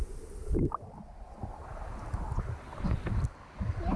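Muffled sound of river water heard through a camera held underwater: a low rumble broken by irregular low thuds, the loudest just before a second in.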